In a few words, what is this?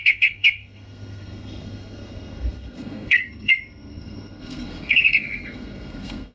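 bulbul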